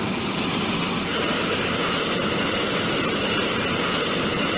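Steady jet-engine noise of an airfield flight line, which changes and gets a little louder just over a second in.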